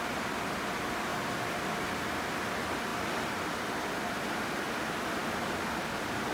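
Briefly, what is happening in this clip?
Conveyor car wash tunnel running: a steady rush of water spray and machinery noise, with a faint steady whine that comes and goes.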